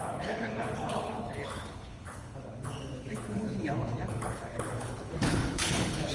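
Table-tennis balls clicking off paddles and the table in rallies, an irregular run of sharp ping-pong hits, with voices alongside. A louder, noisy burst comes near the end.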